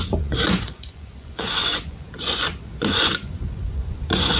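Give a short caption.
A potter's metal rib scraping in short, irregular strokes.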